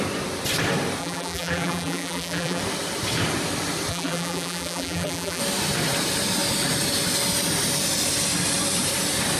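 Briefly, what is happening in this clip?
Cutter on a ball-pen barrel extrusion line chopping the extruded tube to length.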